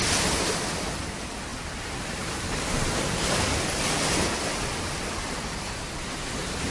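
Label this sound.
ocean waves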